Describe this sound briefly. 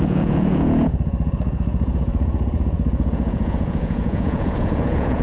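Dirt bike engine revving up and down under load on a hill climb.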